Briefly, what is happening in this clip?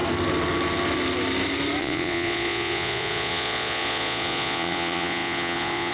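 Pulling pickup trucks, each hauling a weight-transfer sled, one after another.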